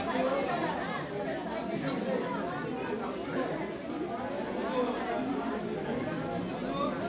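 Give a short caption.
A crowd of people talking at once: steady, overlapping, indistinct chatter with no single voice standing out.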